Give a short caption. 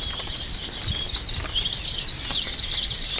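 Dense chorus of many small songbirds chirping and twittering without a break, over a faint low rumble.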